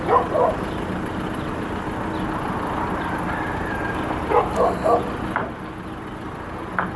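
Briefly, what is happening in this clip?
Steady drone of an approaching HŽPP series 7121 diesel multiple unit.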